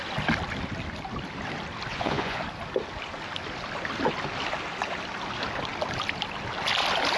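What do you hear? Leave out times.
Water splashing and sloshing at the boat's side as a tarpon is held in the water for release.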